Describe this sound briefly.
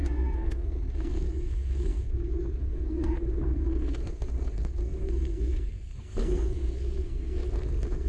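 Wind buffeting a moving camera's microphone, with tyre noise rumbling over a dirt forest singletrack as a bike is ridden along it at speed, and scattered knocks from bumps in the trail.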